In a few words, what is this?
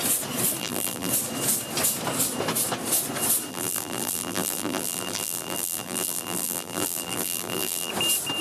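steam locomotive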